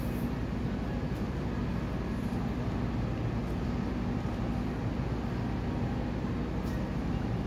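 City street noise: a steady low mechanical rumble with a constant hum, unchanging throughout.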